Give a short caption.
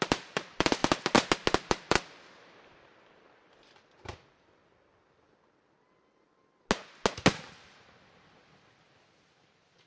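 Aerial fireworks display.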